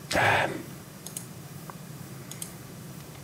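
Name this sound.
mouse click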